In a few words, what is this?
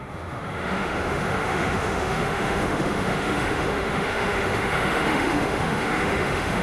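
train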